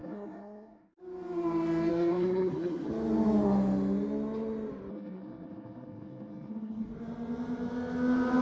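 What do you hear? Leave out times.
Sport motorcycles passing at speed on a race circuit, their engine notes swelling and falling in pitch as each one goes by, with several passes in all.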